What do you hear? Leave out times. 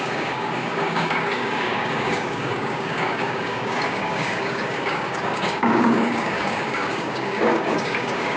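A 4-bolt mini mustard oil expeller running: a steady mechanical noise from the motor-driven press with a constant whine.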